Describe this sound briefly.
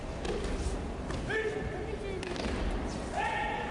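Aikido breakfalls thudding and slapping on tatami mats.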